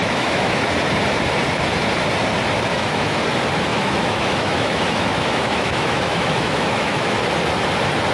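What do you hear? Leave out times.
Rocky mountain river rushing over stones: a steady, even rush of water with no change.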